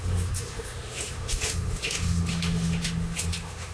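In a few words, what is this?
paper towel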